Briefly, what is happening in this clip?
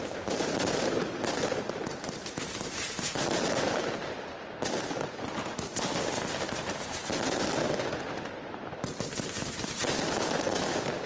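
Röder Strammer Max 50-shot, 21 mm firework battery firing: a dense, unbroken barrage of launches and bursts.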